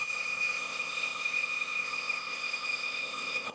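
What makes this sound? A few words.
bandsaw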